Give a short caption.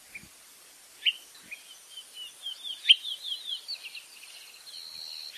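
Brown-crested flycatcher calling.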